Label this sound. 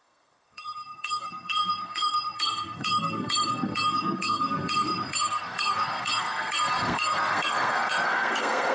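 crossing bell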